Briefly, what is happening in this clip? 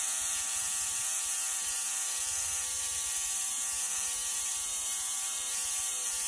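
Electric tattoo machine buzzing steadily.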